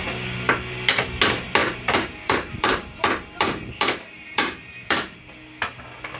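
Hammer blows on car suspension parts: about a dozen quick strikes at roughly three a second, spacing out and stopping before the end.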